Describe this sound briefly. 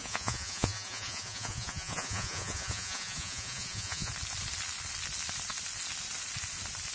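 Food sizzling in a metal pan over an open wood fire: a steady frying hiss with scattered crackles and pops.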